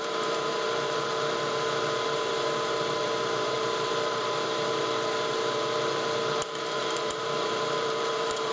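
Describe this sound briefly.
Milling machine spindle running with a steady whine while a drill bit cuts a hole in a metal bar. Two brief clicks.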